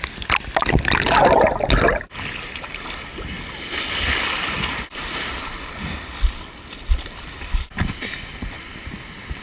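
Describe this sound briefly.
Surf water splashing and sloshing against a camera held at the water's surface.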